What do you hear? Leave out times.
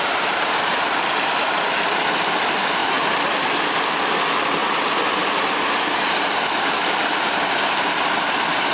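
Fountain jets splashing into a basin: a steady, dense rush of falling water.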